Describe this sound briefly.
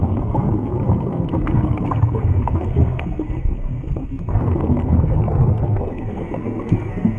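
Underwater noise with the microphone submerged.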